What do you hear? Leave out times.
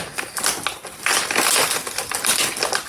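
Plastic bag of freeze-dried candy being handled and rummaged, crinkling in irregular bursts.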